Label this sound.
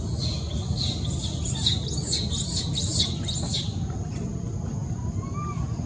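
macaque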